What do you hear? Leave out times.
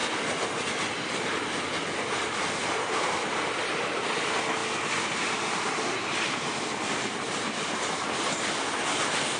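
Loud, steady rumble of a vehicle in motion, with no separate knocks or changes.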